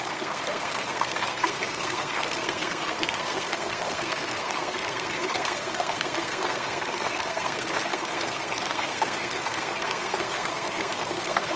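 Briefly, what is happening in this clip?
Steady rush of churning, splashing water below a ferry's deck, without pitch or rhythm.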